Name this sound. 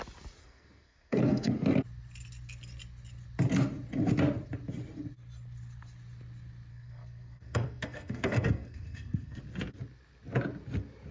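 toilet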